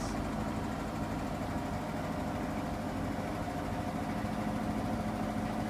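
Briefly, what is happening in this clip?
Hoover front-loading washing machine on its 9-minute Refresh programme, the drum turning with water inside and the machine giving a steady, unchanging hum.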